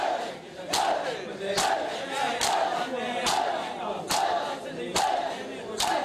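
A congregation of men beating their chests in unison (Shia matam), a sharp slap a little more than once a second, with the crowd shouting between strokes.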